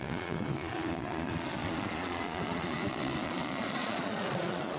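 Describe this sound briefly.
Airbus A321-214 airliner's CFM56 turbofan engines on landing approach, the jet noise swelling as the plane comes in low overhead.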